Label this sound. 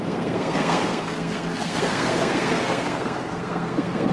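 waves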